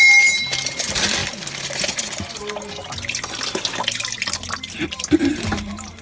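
Water trickling and dripping out of a drained household water line, let out because water was still standing in the line. A sharp metallic clank rings briefly at the very start.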